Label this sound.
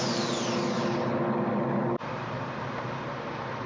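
belt sander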